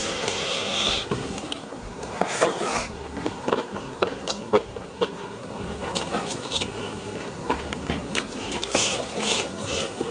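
Close-miked eating sounds: wet chewing and lip smacking on a mouthful of rice eaten by hand, with many short, sharp mouth clicks.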